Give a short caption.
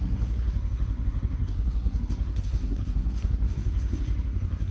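Kawasaki Ninja 300's parallel-twin engine idling steadily with the bike at a standstill.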